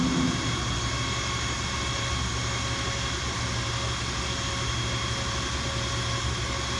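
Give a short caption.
Fire engine running steadily: a low engine drone with a steady high whine layered over it, typical of a diesel engine held at speed to drive the pump.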